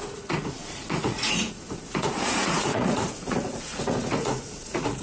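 A small countertop electric oven's door being opened and its tray slid out: a string of light clicks and clanks, the loudest about three seconds in.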